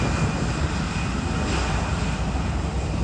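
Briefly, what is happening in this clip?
Boeing 787-9 turbofan engines spooling up on the runway.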